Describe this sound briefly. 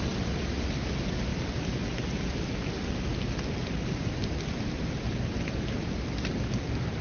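Light rain falling steadily, with scattered drops ticking close by, over a continuous low rumble.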